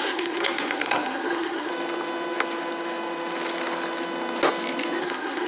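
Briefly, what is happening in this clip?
Small metallic clicks and scrapes from hands and a wrench working on a forklift pedal and brake linkage.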